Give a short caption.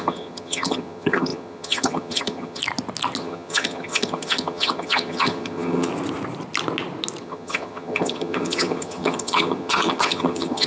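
Close-miked ASMR mouth sounds: rapid, irregular wet clicks and smacks of lips and mouth, in runs with a few short pauses.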